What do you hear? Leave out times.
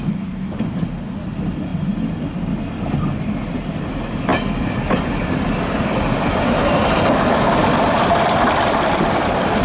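Heritage diesel locomotive passing with a building rush of wheel and engine noise.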